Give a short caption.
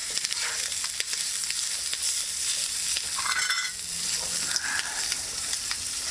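Bacon sizzling as it fries in a small steel camping pot, while a fork stirs and scrapes the pieces across the pot bottom several times. The bacon is sticking to the pot.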